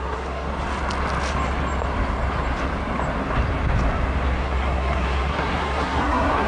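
Road traffic on a two-lane highway: a car's tyre and engine noise slowly growing louder as it approaches, over a low steady rumble.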